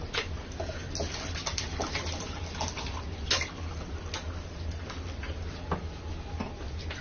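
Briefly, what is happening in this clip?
People eating with their hands: chewing, with scattered short wet smacks and clicks from mouths and fingers, over a low steady hum.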